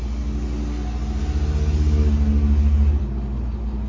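A low mechanical rumble over a steady hum, growing louder for about two seconds and then cutting off suddenly a little after three seconds in.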